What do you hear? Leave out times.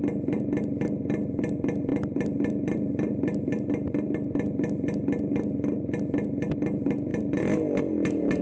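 Yamaha RX 135's two-stroke single-cylinder engine running steadily just after a kick start, with the dB killer taken out of the silencer so the exhaust is loud and open.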